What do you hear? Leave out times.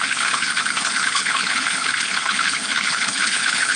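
Hot oil sizzling and bubbling steadily around whole dorado fish deep-frying in a pan.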